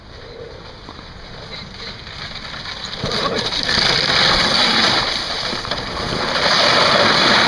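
A sled sliding over glare ice, its runners making a hissing scrape that grows louder from about three seconds in as the sled comes closer.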